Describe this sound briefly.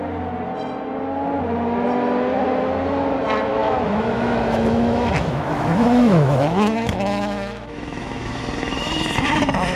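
Turbocharged World Rally Car engine at full throttle, its pitch climbing and falling through gear changes, with a few sharp cracks.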